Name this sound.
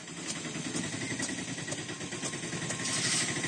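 knife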